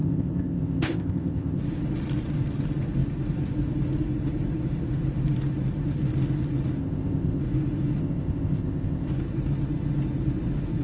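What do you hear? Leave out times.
Steady, loud, low engine rumble with a constant drone that does not change in pitch or level.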